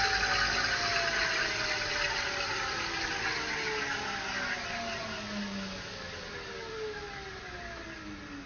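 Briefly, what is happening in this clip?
TM4 electric drive unit spinning on a test bench, its motor and gearbox giving a steady whine that creeps slowly up in pitch.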